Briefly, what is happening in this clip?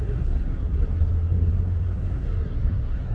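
Road traffic on a city street: steady engine and tyre noise.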